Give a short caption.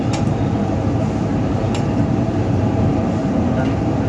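Jalebis frying in a large iron kadhai of oil.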